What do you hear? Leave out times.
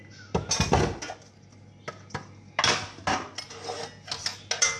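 Dishes and metal kitchenware clinking and knocking as they are handled at a kitchen sink.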